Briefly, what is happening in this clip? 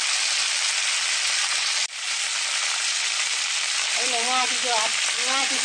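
Potatoes and vegetables frying in hot oil in a wok, sizzling while a metal spatula stirs them.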